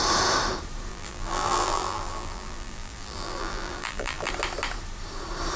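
A rapid run of five small plastic clicks about three and a half seconds in, an Xbox controller's buttons pressed to step down through a menu, with soft breathing in between.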